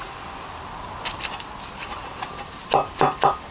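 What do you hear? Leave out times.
Thin 1 mm aluminium sheet handled with gloved hands: a few faint clicks.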